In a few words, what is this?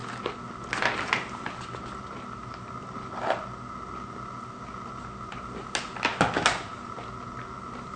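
tortilla chips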